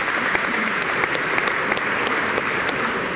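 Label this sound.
applause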